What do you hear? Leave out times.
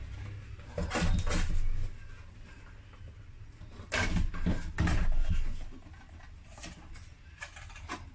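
Handling noise from a mini inverter welder being taken apart: scattered clicks and knocks on its casing.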